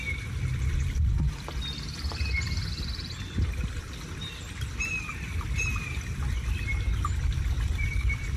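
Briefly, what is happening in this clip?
DOT 3 brake fluid being poured from a bottle into the Ford F600 truck's brake master cylinder reservoir to top it off: a quiet trickle.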